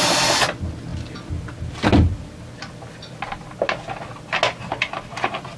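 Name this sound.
power drill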